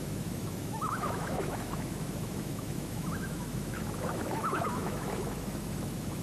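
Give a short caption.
Scattered short bird calls and chirps in a few clusters over a soft, steady background hiss.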